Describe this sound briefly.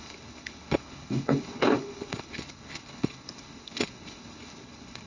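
Small clicks and knocks from handling a 12-volt accessory plug as its metal tip cap is unscrewed by hand to get at the fuse.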